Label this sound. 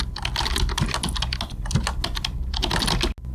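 clicking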